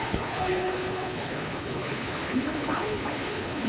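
Busy railway station din: a steady background of many people's voices mixed with train noise from the tracks, with a brief sharp click just under half a second in.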